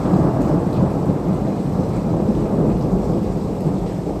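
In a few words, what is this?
thunder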